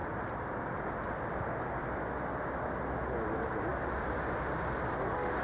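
Steady outdoor background rumble, like distant town traffic, slowly growing a little louder, with a few faint wavering tones a little past the middle.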